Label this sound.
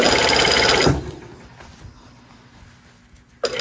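sewing machine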